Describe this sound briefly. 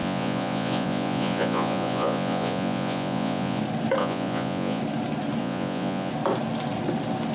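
Browned ground beef sizzling steadily in a frying pan as condensed cream of chicken soup is scraped into it, with a few sharp clicks of the utensil against the can and pan.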